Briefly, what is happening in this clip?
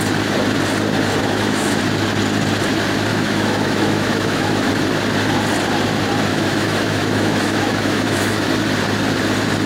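Steady hum of a kennel building's ventilation system, a constant low drone under an even rush of air noise, with a few faint high ticks.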